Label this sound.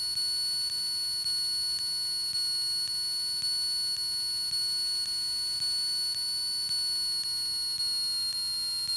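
aircraft cockpit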